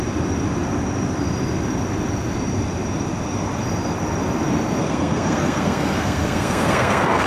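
Night-time outdoor ambience: a steady low rumble with a thin, high insect trill above it. A rushing noise swells up near the end.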